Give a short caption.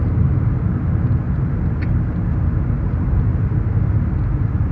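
Car cabin road noise at highway speed: a steady low rumble of tyres and engine.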